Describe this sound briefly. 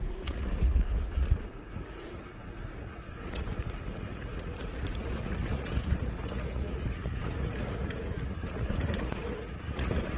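Mountain bike being ridden fast on a dry dirt singletrack: steady wind rumbling on the bike-mounted camera's microphone, with tyres rolling over the dirt and short rattles and knocks from the bike over bumps.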